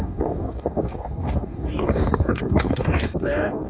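Wind buffeting the microphone in a steady low rumble, with brief indistinct speech.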